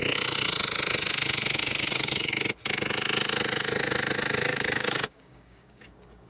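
A power tool running against a workpiece in two bursts of about two and a half seconds each, with a short break between them.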